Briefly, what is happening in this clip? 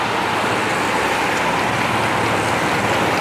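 Steady rushing road noise of a large pack of racing bicycles riding past, tyres hissing on the tarmac.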